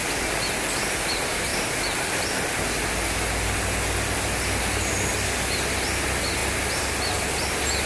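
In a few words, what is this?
forest ambience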